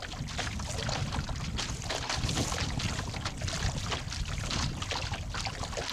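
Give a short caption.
Lake water splashing and slapping irregularly against the hull of a small 11-foot Snark sailboat under sail, over a steady low rumble of wind buffeting the microphone.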